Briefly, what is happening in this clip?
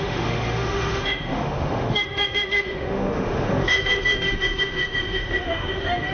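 Vehicle horns sounding in street traffic: a short toot, another.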